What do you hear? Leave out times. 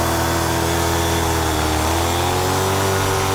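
Paramotor engine running in flight, its pitch dipping and rising several times as the engine speed changes.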